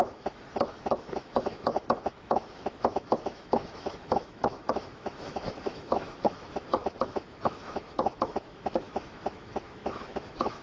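Pen stylus tapping and scratching on a writing surface during handwriting: an irregular run of small sharp taps, several a second.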